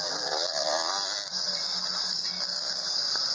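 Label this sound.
dirt bike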